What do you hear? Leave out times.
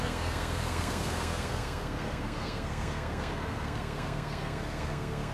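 Cars driving slowly: a steady low engine hum over a wash of road noise.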